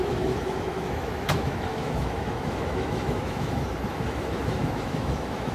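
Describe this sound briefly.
EF65 electric locomotive standing with its air compressor running, a steady low pulsing mechanical rumble.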